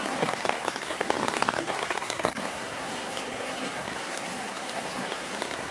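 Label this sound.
rain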